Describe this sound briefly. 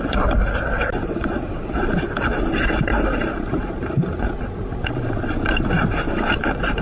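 Underwater sound of a scuba diver's breathing through a regulator: a steady whine with scattered clicks and knocks, and rushes of exhaled bubbles.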